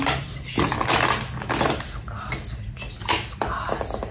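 Irregular light taps and clicks close to the microphone, a quick uneven run of small sharp sounds with the strongest one just over three seconds in.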